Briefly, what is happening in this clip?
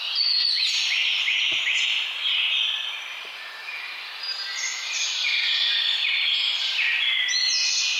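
Insects chirping and buzzing in repeated short high-pitched phrases, with nothing in the low range.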